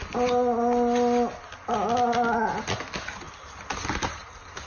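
A person's voice holding a long, steady note twice, each lasting about a second, with a short break between.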